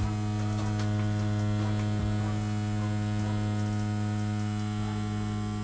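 CNC P6 rotary tattoo pen machine running steadily at 8 volts while pushing an 18-round liner needle through lines: a steady, even hum.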